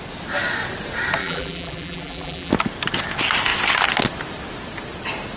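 A crow cawing a couple of times, then a run of light clicks and knocks, the sharpest about three and a half seconds in.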